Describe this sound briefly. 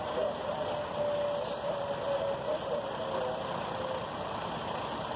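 Fire engine idling steadily close by.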